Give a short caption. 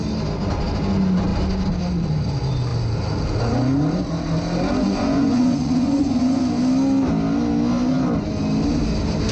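Rally car engine heard from inside the car, running hard at high revs.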